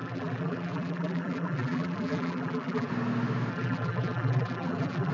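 Steady mechanical hum of the hydroponic container farm's running equipment, its always-on water circulation pump and air handling, holding level with a faint low drone.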